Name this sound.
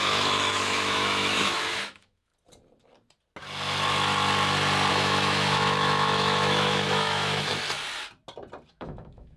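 power sander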